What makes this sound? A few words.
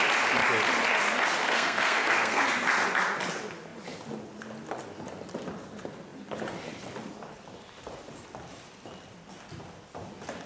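applause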